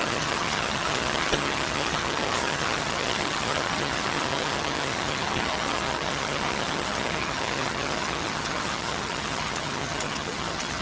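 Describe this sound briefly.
Steady rushing of a shallow stream running over rocks.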